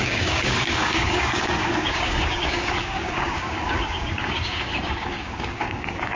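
Outdoor bush ambience: birds calling over a steady noisy background, with a few soft clicks scattered through it.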